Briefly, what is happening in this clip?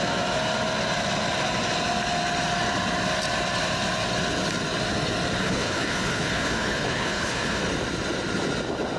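John Deere 7230R tractor's six-cylinder diesel engine running steadily under load as it pulls a seed drill, with the drill's discs working the soil.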